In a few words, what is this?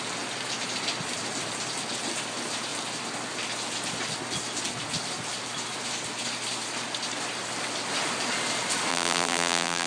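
rain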